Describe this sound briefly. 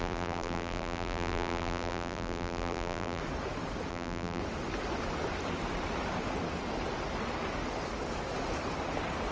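Heavy wind over a lake shore, with small choppy waves lapping against the stones at the water's edge. The noise is steady and swells a little, with a low rumble of wind on the recorder's built-in microphones.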